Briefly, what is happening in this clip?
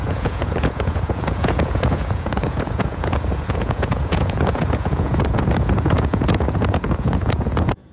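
Strong, gusty wind buffeting the microphone, a loud rushing roar with constant rumbling thumps.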